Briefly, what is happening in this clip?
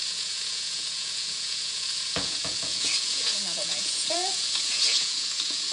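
Diced onion, carrot and celery sizzling in oil in an electric pressure cooker's inner pot on the sauté setting, with the onions almost translucent.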